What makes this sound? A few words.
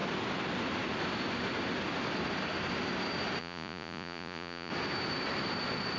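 freight train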